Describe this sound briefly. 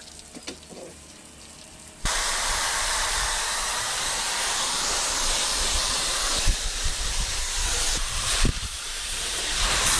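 Jellyfish handheld pet hair dryer blowing.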